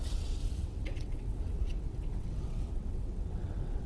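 Uneven low rumble of wind on the microphone, with light rubbing and scraping as a tape measure is stretched along the rough, deeply furrowed bark of a black walnut log.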